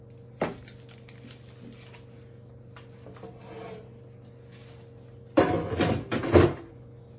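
A glass baking dish being handled out of an air fryer and onto a kitchen worktop: a sharp clack about half a second in, small knocks, then two loud scraping clatters near the end, over a low steady hum.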